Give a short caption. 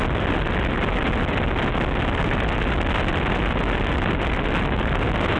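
Loud steady rush of wind and road noise from a car driving at speed, with wind buffeting the microphone.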